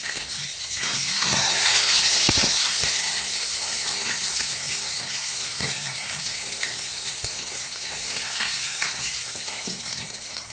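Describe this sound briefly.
Marinated fish pieces deep-frying in hot oil in an aluminium kadai, a steady sizzle, with the steel spoon now and then clinking against the pan as the pieces are turned.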